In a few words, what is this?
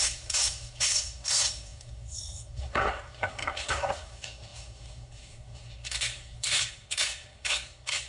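spice grinder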